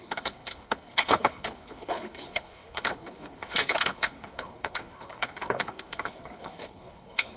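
Large socket ratchet clicking in short irregular runs, with scattered metallic knocks of the tool, as engine bolts are loosened and backed out.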